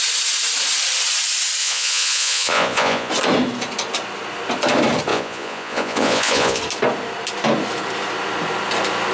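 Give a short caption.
A few sharp knocks on rusted sheet steel.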